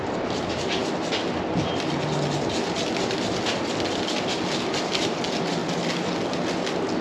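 Dry barbecue rub shaken from a shaker bottle, the granules pattering onto raw pork ribs in a run of quick shakes.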